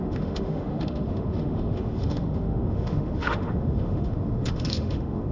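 Steady low wind rumble on the microphone, with scattered small water splashes, clicks and scrapes as a metal hook and hands probe a rock crevice in a shallow tide pool.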